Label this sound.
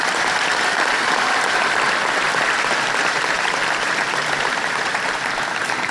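applause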